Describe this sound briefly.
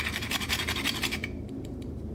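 Whole nutmeg grated on a small metal hand grater.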